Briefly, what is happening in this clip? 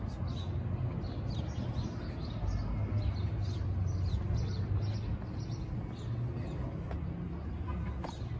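Small birds chirping and twittering in quick, repeated short calls, over a steady low rumble.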